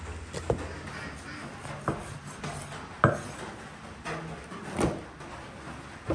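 A kitchen knife and raw meat knocking on a wooden cutting board during cutting: about five sharp, separate knocks, the loudest a little before halfway through.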